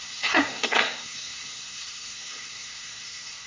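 Shredded chicken masala sizzling steadily in a nonstick frying pan. About half a second in, the spatula scrapes and knocks against the pan twice, loudly.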